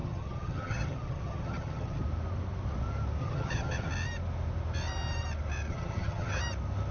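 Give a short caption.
Light single-engine propeller plane's engine and propeller droning low in the cabin on a landing approach, with the stall warning horn sounding.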